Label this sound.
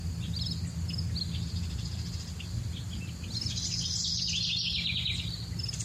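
outdoor ambience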